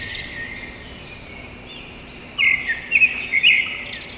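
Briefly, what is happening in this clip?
Small birds chirping in bursts of rapid, high chirps, with a few sharp clinks of a utensil against a mixing bowl.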